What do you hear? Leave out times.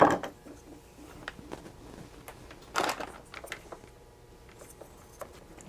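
Small hand tools and parts handled on a wooden workbench.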